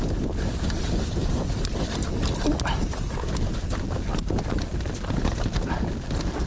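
Mountain bike descending a dirt trail: tyres on loose dirt and the bike rattling, with frequent knocks over bumps and roots. A steady low rumble of wind on the body-mounted camera's microphone runs under it.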